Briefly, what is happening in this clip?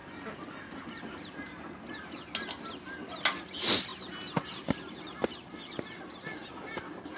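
Chickens clucking.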